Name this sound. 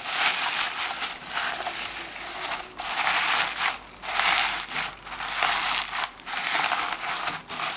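slime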